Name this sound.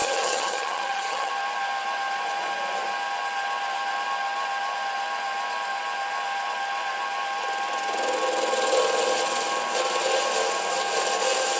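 lathe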